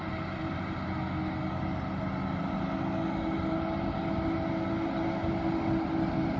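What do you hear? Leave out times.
Krone Big X 630 self-propelled forage harvester chopping grass at full work, its engine and chopper running with a steady hum of several tones, together with the tractor pulling the trailer alongside.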